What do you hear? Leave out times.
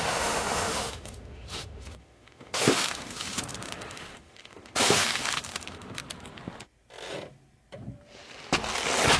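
A car tyre rolling over and crushing food items one after another.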